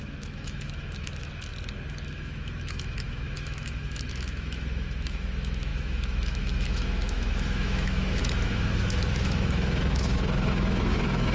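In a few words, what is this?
vehicle engine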